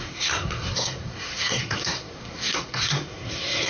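Playing cards being dealt one by one from a deck onto a table, each card making a faint, sharp snap as it is flicked down, roughly two a second at an uneven pace.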